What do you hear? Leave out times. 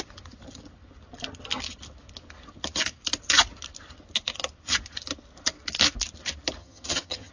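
Yellow 12/2 NM-B electrical cable being handled and fed down into a wall cavity.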